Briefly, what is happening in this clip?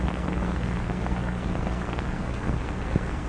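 Steady hiss and low hum of an old film soundtrack, with a few faint clicks and pops scattered through it.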